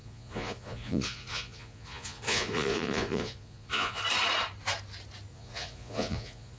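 Soft rustling and handling noises as a book is laid down on a cushion and something is picked up by hand. The loudest rustles come about two and a half and about four seconds in.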